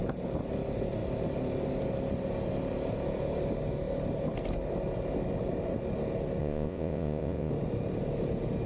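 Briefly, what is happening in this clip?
Yamaha XMAX 300 scooter's single-cylinder engine running at riding speed over a steady rush of road and wind noise.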